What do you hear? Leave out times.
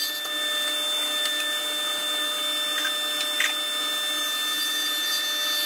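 Table saw running steadily with a high motor whine as long boards are ripped into narrow strips.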